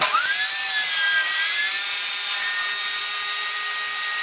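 Table saw running, ripping a piece of 3/4-inch walnut stock: a steady high whine over a hiss. It starts suddenly, and the whine dips slightly in pitch about a second in.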